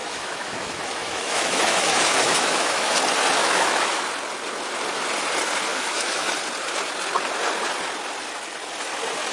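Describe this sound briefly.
Sea waves washing on the shore, a rushing surf noise that swells and falls back in slow surges, about four of them.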